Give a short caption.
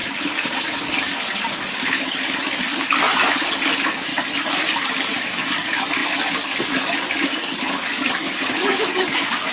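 A stream of water pouring steadily into an inflatable paddling pool, with splashing as a monkey swims and paddles through the water.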